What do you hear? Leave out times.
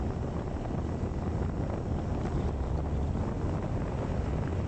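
Wind buffeting the microphone with steady road noise as a Kaabo Mantis dual-motor electric scooter rides fast on asphalt.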